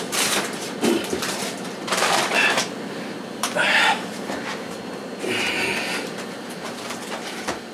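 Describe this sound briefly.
Household objects being handled and moved: a run of irregular knocks, clinks and rustles.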